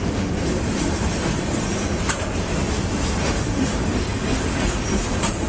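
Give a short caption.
Freight train cars rolling slowly past: a steady rumble and clatter of steel wheels on the rails.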